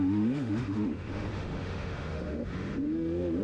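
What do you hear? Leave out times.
KTM EXC 125 two-stroke dirt bike engine under hard riding, its pitch repeatedly rising and falling as the throttle is opened and closed.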